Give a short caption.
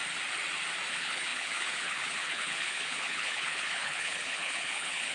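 Steady rushing of water from a small cascade, an even noise with no change.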